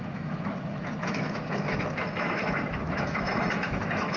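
Heavy diesel equipment running: a concrete mixer truck with an excavator beside it, a steady low engine drone under a rough hiss and clatter that grows a little louder after about a second.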